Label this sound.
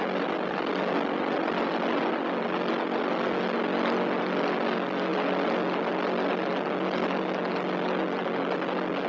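mechanical drone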